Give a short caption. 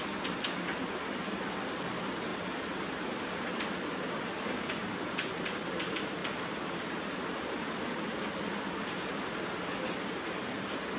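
Steady rushing background noise in a room, with a few faint clicks and taps of chalk writing on a blackboard.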